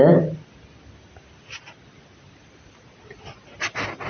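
A voice reading aloud stops about half a second in, leaving a pause of near silence with a faint click, and a short sharp breath or lip sound just before the speech picks up again.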